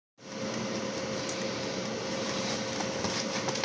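Steady whirring mechanical room noise with a constant low hum, like household appliances running, starting about half a second in, with a few faint clicks in the last second.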